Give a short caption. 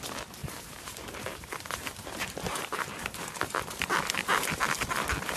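A horse walking along a leaf-littered woodland trail: hooves crunching dry leaves and twigs in an irregular crackle.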